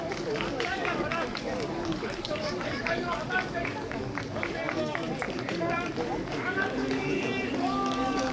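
Many spectators talking at once along a parade route, a mix of overlapping voices. About seven seconds in, a long steady held tone starts and carries on past the end.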